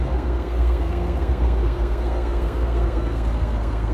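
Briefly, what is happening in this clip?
Heavy diesel engine of construction machinery running steadily at a constant pitch.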